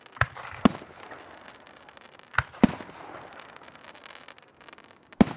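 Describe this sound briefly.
Aerial fireworks display.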